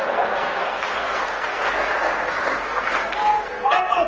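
Live theatre audience applauding, a steady, even clapping that fills the pause in the dialogue.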